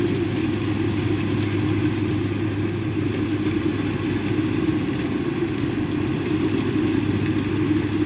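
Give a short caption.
Kubota DC70 combine harvester's diesel engine running steadily under load while it cuts and threshes lodged rice, a constant low drone with a steady hum beneath.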